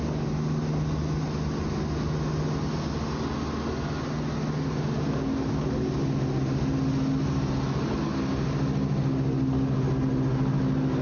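Transport for Wales Class 170 Turbostar diesel multiple unit passing close by, its underfloor diesel engines giving a steady low drone with rail and wheel noise. It grows a little louder in the second half as the carriages go past.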